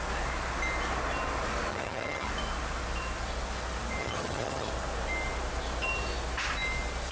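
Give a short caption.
Wind chimes ringing: scattered single clear notes at several different pitches, one after another, each dying away quickly, over a steady low hum.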